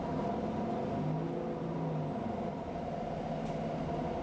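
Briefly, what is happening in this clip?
Nova Bus LFSA articulated city bus running, heard from inside: a steady drone of engine and road noise with a constant hum.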